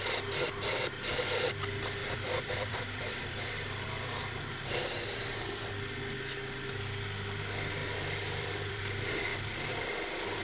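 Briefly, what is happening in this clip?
Wood lathe running with a steady motor hum while a skew chisel cuts beads into a thin wooden spindle, a rough scraping hiss from the cut.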